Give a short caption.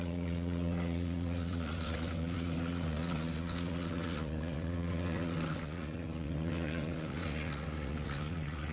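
A steady low hum from a running motor, with several pitches held level and unchanging. A few brief scraping and rustling noises come over it now and then.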